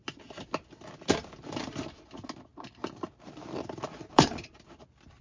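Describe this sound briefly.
Rustling and scraping of packaging with several sharp clicks and snaps.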